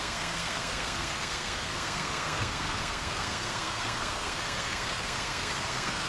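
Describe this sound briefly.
Steady rushing noise inside a passenger airliner's cabin, engine and airflow noise blended into an even hiss with no breaks.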